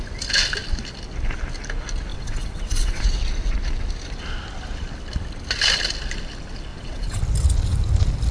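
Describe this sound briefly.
A shovel working gravel in a shallow creek bed.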